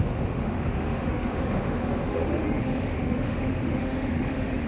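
Steady low rumble of street traffic, with no distinct events standing out.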